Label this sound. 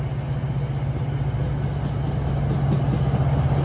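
train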